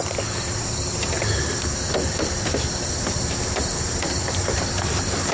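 Steady outdoor chorus of crickets, a constant high-pitched trill, with scattered sharp clicks and taps throughout that come faster near the end.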